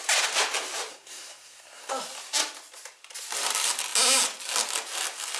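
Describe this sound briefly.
Plastic wrapping crinkling and a foam packing insert rubbing as they are pulled out of a cardboard box, in loud irregular bursts with short pauses between them.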